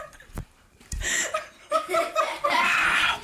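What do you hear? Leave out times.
A woman laughing in short, repeated bursts.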